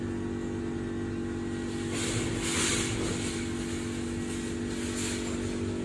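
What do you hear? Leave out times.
A steady machine hum made of several constant tones.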